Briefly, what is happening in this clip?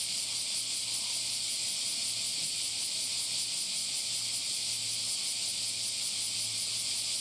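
Summer cicadas singing in chorus.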